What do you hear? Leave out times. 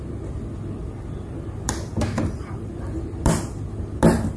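A few small sharp plastic clicks and taps, about six spread out, as the transparent retainer (scissor clip) of an ASUS TUF Gaming F15 laptop key is fitted back into place with fingers and metal tweezers.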